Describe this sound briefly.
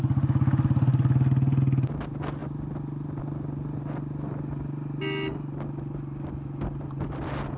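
Motorcycle with a modified aftermarket silencer running under way, heard from the pillion seat.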